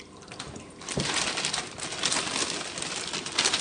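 A clear plastic bag crinkling and rustling as it is handled and pulled closed over the incubator, starting about a second in.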